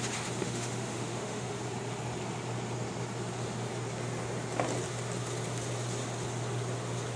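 Steady low mechanical hum over a soft hiss, with a small click about four and a half seconds in.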